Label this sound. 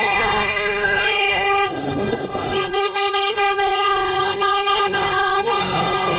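air horn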